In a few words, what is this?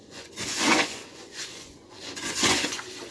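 scraping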